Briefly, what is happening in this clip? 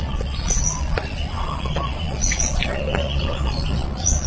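A bird calling over and over.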